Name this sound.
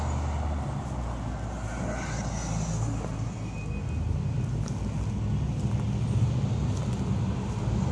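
traffic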